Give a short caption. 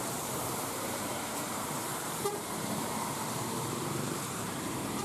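Road traffic on a wet road: intercity buses, cars and motorcycles passing, tyres hissing on the wet asphalt, with horn toots.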